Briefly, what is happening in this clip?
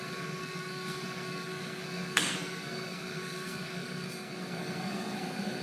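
Small vat milk pasteurizer's machinery switched on with a click and running with a steady hum and whine during pasteurization.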